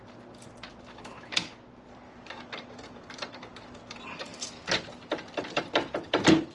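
Clicks, knocks and rattles of a Porsche 996's front A/C condenser being worked by hand out of its plastic mounting tab, with a sharp knock about a second in and a quick run of clicks near the end, ending on the loudest knock.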